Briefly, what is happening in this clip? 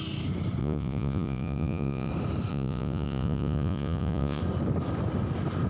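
Motorcycle riding at road speed: the engine runs steadily under a continuous rush of wind buffeting the microphone on the moving bike.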